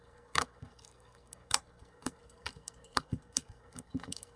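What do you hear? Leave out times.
Soft blue slime being squished and poked by hand, giving irregular sharp clicks and small pops.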